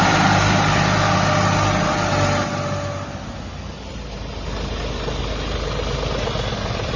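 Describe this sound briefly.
Diesel tractor engine running steadily as it pulls a loaded trailer.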